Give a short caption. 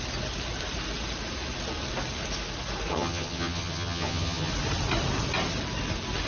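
Beef-wrapped enoki mushroom rolls sizzling steadily on a tabletop grill plate, with scattered light clicks and taps of chopsticks against the grill and food.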